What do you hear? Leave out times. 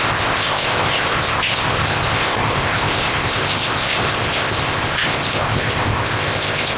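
Heavy rain falling steadily.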